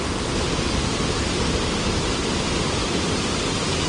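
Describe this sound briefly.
Steady wind hiss and low buffeting rumble on a phone microphone during a chairlift ride.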